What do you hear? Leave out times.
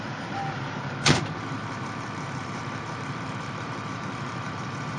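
Heavy-haul truck engine idling steadily.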